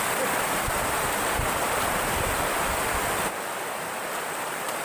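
Shallow stream running over rocks: a steady rush of water that drops quieter about three and a half seconds in.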